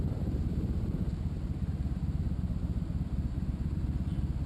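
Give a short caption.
Honda ST1100 Pan European's V4 engine running at low speed, heard from on the bike.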